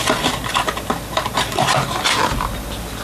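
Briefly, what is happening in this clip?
Plastic wrap on a small card-pack box crinkling and tearing as it is pulled off, with scattered light clicks of cardboard being handled.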